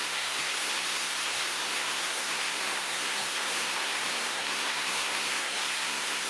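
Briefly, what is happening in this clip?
A steady, even high hiss with no breaks or distinct events.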